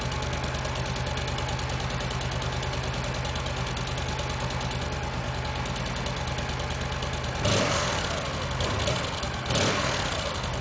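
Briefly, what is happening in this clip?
Yamaha XVS1300 Midnight Star's 60-degree V-twin idling steadily through its stock, undrilled exhaust, just after a start.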